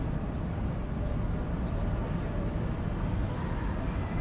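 Outdoor city ambience: a steady low rumble with a few faint, short high chirps.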